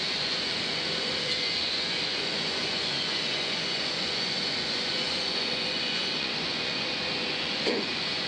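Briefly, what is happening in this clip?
Automatic wood-door spray-painting machine running: a steady, loud rush of moving air, with a faint steady hum under it and a couple of brief clicks.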